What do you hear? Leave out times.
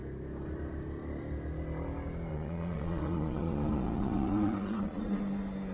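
Honda CB300R's single-cylinder engine pulling under throttle on the move, its note climbing steadily in pitch and loudness as the bike accelerates.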